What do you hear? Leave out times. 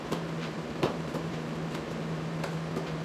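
Steady low hum of room tone with about ten faint, sharp clicks and taps at irregular intervals.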